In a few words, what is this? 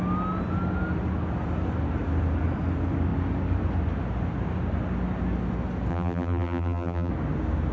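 siren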